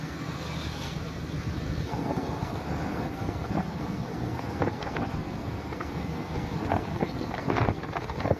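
Gale-force wind buffeting the microphone on a ferry's open deck, over a steady low drone. Sharper gusts hit the microphone now and then, more often in the second half.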